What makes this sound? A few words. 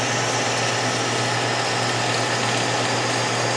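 turret lathe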